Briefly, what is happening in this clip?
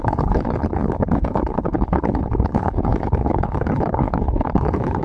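Steady wind rumble on an action camera's microphone from riding a mountain bike at about 35 km/h, mixed with the tyres rolling over a dirt road. The noise is even throughout, with no breaks.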